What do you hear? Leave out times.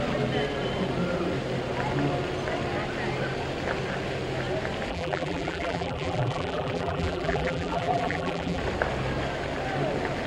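Jets of an interactive splash fountain spraying steadily, with children shouting and a crowd chattering among them.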